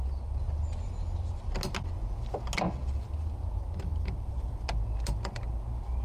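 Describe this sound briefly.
Scattered sharp clicks and knocks of hand tools and plastic coolant hose fittings being worked loose in a car engine bay.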